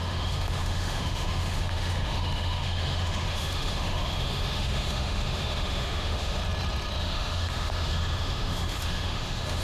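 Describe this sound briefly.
Traxxas TRX-4 Sport RC crawler's electric motor and gear drive whining as it crawls, the whine rising and falling in pitch with the throttle. Occasional light clicks and a steady low rumble lie underneath.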